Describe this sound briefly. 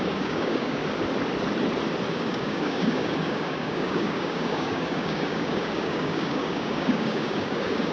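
Shallow creek rapids rushing steadily over rocks, the fast water running high.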